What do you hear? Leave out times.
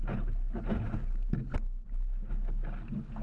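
Wind buffeting the microphone in a steady low rumble, with water slapping and splashing irregularly against the hull of an Optimist dinghy under sail in choppy water.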